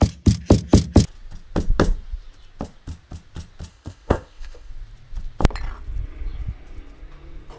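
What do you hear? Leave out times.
Knife chopping raw lamb into mince on a wooden cutting board.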